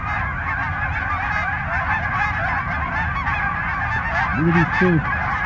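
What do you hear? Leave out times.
A large flock of wild geese calling overhead, many overlapping honks in a continuous chorus.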